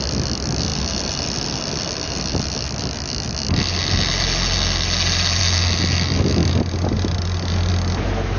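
Sport-fishing boat's engines running steadily under way, with the rush of water from the wake and wind on the microphone; the engine hum is louder and deeper from about three and a half seconds in.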